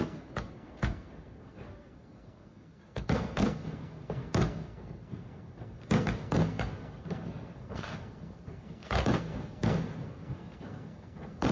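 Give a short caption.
Aerial firework shells bursting one after another: sharp booms at an irregular pace, sometimes several in quick succession.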